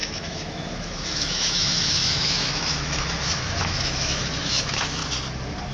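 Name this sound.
paper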